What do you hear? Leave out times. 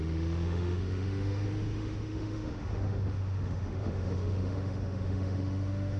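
Suzuki Hayabusa's inline-four engine running under way on a winding road, its note rising and falling with the throttle, with several sudden steps in pitch. A steady rush of wind and road noise runs underneath.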